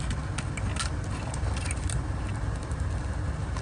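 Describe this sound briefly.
Scattered light clicks and metallic clinks of small parts of a die-cast model car being handled.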